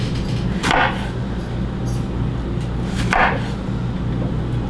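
Kitchen knife cutting a red bell pepper on a wooden cutting board: three single knocks of the blade hitting the board, a couple of seconds apart, over a low steady hum.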